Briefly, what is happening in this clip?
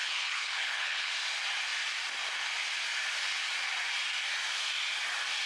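LMS Class 5MT 4-6-0 steam locomotive No. 44871 passing close, with a loud, steady hiss of escaping steam.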